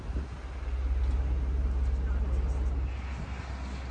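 Steady low engine rumble of street traffic, easing slightly near the end.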